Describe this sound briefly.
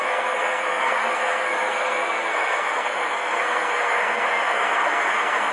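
Honda 250 cc motorcycle engine running at steady revs under way, over a constant rush of wind and road noise.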